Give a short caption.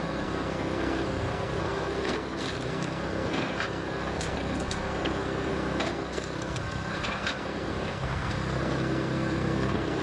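SuperSplit flywheel log splitter's small gas engine running steadily, with firewood cracking and splintering as the ram splits it, repeatedly at irregular intervals, and split pieces knocking against the steel table.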